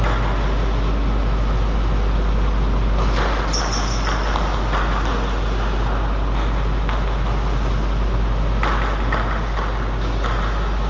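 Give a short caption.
Table tennis ball clicking against the table and rubber-faced paddles in several short rallies: quick runs of sharp pings separated by pauses. A steady low hum runs underneath.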